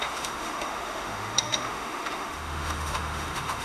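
Small metal clicks and two light ringing tings about one and a half seconds in, from bolts being fitted by hand into a steel brake caliper adapter bracket on a truck spindle, over a low steady hum.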